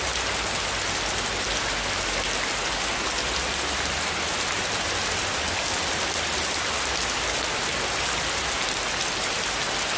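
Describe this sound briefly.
Steady rain-like hiss with faint scattered crackles, unchanging, with no speech.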